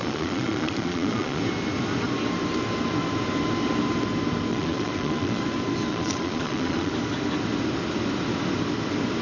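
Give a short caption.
Steady cabin noise of a Boeing 757-300 airliner in flight: an even roar of airflow and engines.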